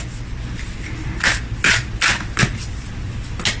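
A deck of tarot cards shuffled by hand, faint, with about five short card slaps in the second half.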